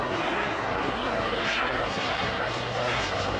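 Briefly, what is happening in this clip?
Two Carf F-100 Super Sabre model jets, each with a small turbine engine, flying past in formation.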